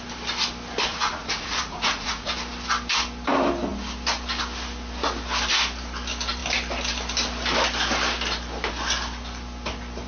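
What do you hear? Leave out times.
Irregular clatter, clicks and knocks of tools and objects being handled and moved about on a workbench, with a couple of heavier thuds.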